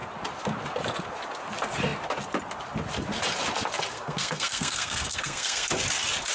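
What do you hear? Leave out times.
Alfa Romeo 156 engine running at high, steady revs after the car lands on top of the wrecks.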